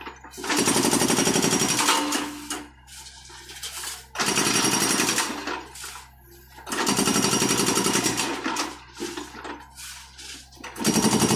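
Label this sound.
hydraulic breaker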